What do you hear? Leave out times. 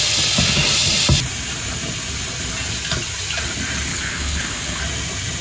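Water running steadily from a tap, with occasional light knocks.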